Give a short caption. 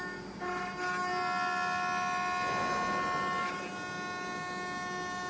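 CNC router running: a steady machine hum.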